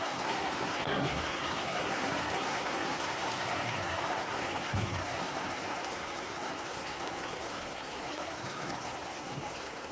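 Fish fillets in soy sauce simmering and sizzling in a frying pan, a steady hiss that slowly fades. A sharp knock about a second in, and a couple of low bumps a few seconds later.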